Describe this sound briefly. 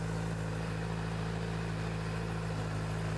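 A 2011 Honda CBR600F's inline-four engine idles steadily through an aftermarket Leo Vince exhaust.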